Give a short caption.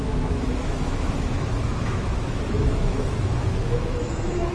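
Steady low rumble of city road traffic, vehicles passing without a break.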